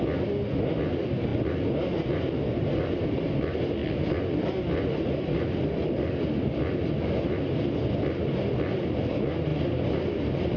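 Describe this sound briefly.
Two-stroke motocross bikes, the rider's own KTM 125 SX among them, running together on the starting line: a loud, steady mass of engine noise.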